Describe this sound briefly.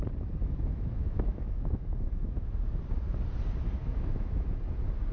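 Wind buffeting the microphone of a camera on the hood of a moving car: a heavy, steady low rumble broken by brief gusty thumps.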